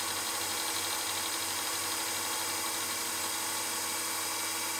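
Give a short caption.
Milling machine cutting a carburettor flange with a 12 mm end mill: steady spindle whine and cutting noise, holding an even pitch.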